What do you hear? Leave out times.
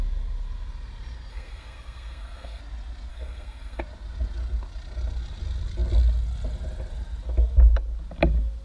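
Wind buffeting the microphone of a handlebar camera as a low rumble.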